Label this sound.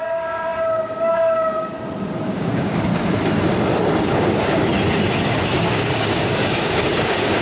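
train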